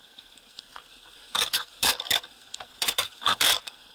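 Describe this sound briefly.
Enduro dirt bike ridden over a rocky, overgrown trail: the engine runs steadily and low underneath.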